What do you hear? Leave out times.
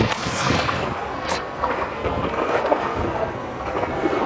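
Wind buffeting the microphone over the wash of small sea waves.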